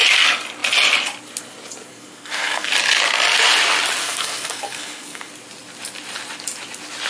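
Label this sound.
ice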